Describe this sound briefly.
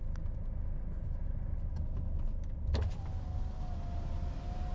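Cabin noise of a Hyundai van being driven: a steady low engine and road rumble.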